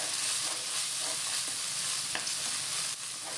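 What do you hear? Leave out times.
Squid and prawns sizzling in sauce in a nonstick wok while a wooden spatula stirs and scrapes them around the pan, with scattered light clicks of the spatula.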